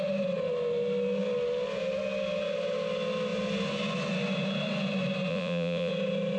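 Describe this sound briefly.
iFlight Titan DC5 FPV quadcopter's brushless motors and propellers making a steady buzzing whine while cruising, the pitch dipping and rising a little as the throttle shifts.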